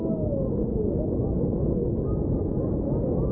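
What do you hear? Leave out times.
Muffled, steady rush of splashing and spraying water at a water park, with faint distant voices calling out now and then.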